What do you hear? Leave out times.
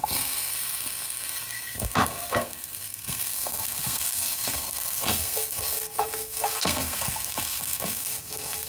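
Chikuwa fish cake and okra stir-frying in oil in a nonstick frying pan: a steady sizzle, with the spatula knocking and scraping against the pan as the food is tossed.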